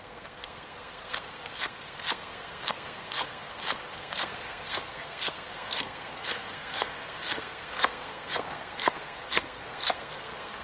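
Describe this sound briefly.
Cleaver chopping spring onions finely on a thick round wooden chopping board.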